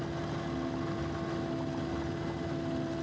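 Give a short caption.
John Deere 650K LGP crawler dozer's diesel engine running steadily under load while the blade pushes dirt.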